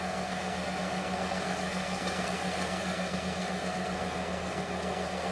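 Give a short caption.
Braud SB53 grape harvester's diesel engine running steadily as the machine harvests along a vine row, a constant droning hum.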